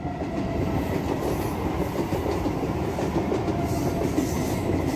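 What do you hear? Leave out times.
Indian Railways EMU local train sounding a long steady horn blast, a brief break.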